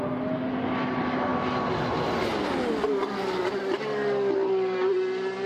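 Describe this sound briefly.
A 2019 Formula 1 car's 1.6-litre turbo V6 hybrid engine running loud through a corner.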